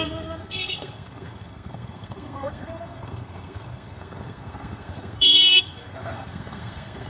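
Vehicle horn honking three times: a blast of about a second at the start, a short toot just after it, and a louder short blast about five and a half seconds in.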